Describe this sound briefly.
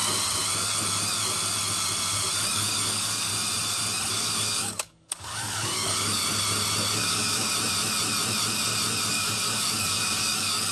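DeWalt cordless drill spinning a de-striping eraser wheel against the foam adhesive on a truck's paint, run steadily at half to three-quarter throttle.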